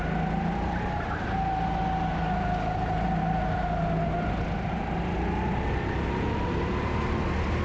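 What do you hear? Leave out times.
Sodi 270cc four-stroke kart engine running under load.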